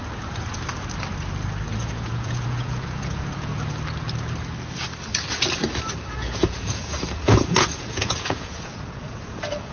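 A hard plastic storage case being handled: scattered clicks and scrapes, then two sharp knocks about seven and a half seconds in. A low steady hum underlies the first half.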